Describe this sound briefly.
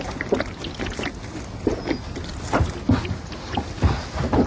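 A man drinking straight from a glass liquor bottle, a long string of irregular gulps and swallows with liquid sloshing in the bottle.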